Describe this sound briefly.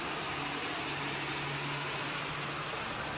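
Street traffic: road vehicles passing.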